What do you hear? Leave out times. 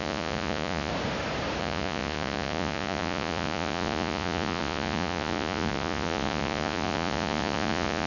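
Maligne River rushing through the narrow canyon below: a steady, even roar of fast water.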